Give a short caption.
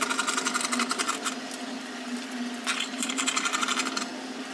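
Scissors cutting through fabric on a table, snipping in three runs of rapid, even clicks with a few single snips between them, over a faint steady hum.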